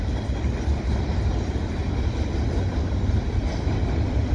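Freight train of empty centerbeam lumber cars and boxcars rolling past at speed: a steady low rumble of steel wheels on the rails.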